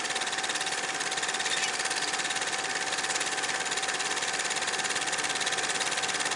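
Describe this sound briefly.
A small machine running steadily: an even, fast mechanical clatter over a constant whirring hum.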